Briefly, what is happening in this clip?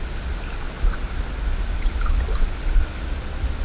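Kayak being paddled on a river: paddle strokes in the water under a steady low rumble of wind on the camera microphone.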